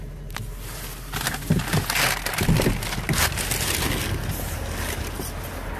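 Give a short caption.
Low steady hum of the car idling.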